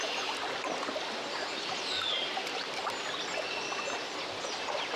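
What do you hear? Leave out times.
Lake water lapping and trickling at the shore in a steady patter of small splashes.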